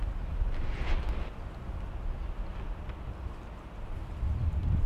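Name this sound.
compound bow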